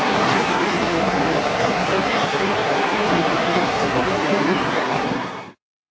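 Steady rush of ocean surf breaking on a beach, with wind on the microphone, fading out near the end.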